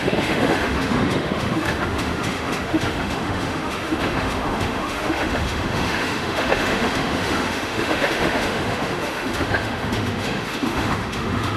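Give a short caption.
Double-stack container train's well cars rolling past: a steady rumble and rattle of steel wheels on rail, with many short clicks.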